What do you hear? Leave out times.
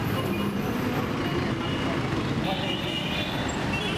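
Busy city street traffic: motorcycles, cars and buses running past, with short horn toots sounding now and then.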